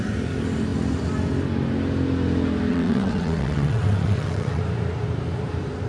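City bus engine running as the bus pulls up along the kerb, its note falling as it slows about halfway through, over steady road traffic noise.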